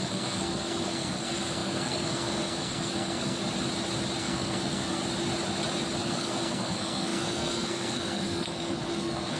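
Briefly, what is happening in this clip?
JCB 3DX backhoe loader's diesel engine running steadily under load while the backhoe arm digs, with a few sharp knocks scattered through it.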